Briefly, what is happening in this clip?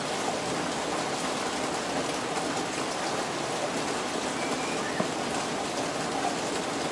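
Steady, even rain falling on a felt-covered shed roof and wooden garden buildings.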